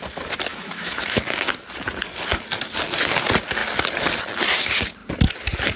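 Rustling and crinkling of a bobblehead's packaging being worked open by hand, with scattered clicks and knocks and a heavier thump about five seconds in.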